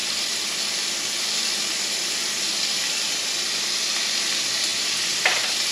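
Mahi-mahi fillets sizzling steadily in hot coconut oil in a frying pan, with a short tap about five and a half seconds in as another fillet is set down.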